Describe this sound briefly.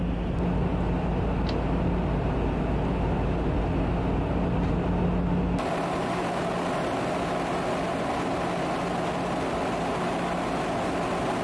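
Steady drone of the ferry Dogo's engines and shipboard machinery, heard on deck in three cut-together clips: first a heavy low rumble with a steady hum.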